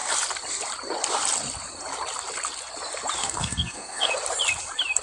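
Shallow stream water gurgling and splashing close to the microphone, with many small splashes. From about halfway in, a bird repeats a short falling chirp about twice a second.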